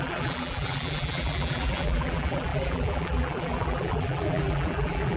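A steady rush of many road bicycles riding past on tarmac: the hiss of their tyres, louder in the first two seconds as a bunch passes close, with a single small click about a second in.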